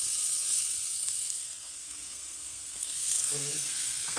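Food sizzling in a frying pan: a steady frying hiss that drops briefly about halfway through, then comes back.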